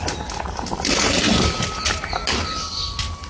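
Mostly quiet, with a short rustling clatter about a second in and then a few sharp clicks, as a ladle is worked in a pot of curry.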